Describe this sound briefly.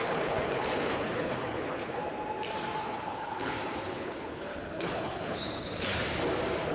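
Indoor hockey play echoing in a sports hall.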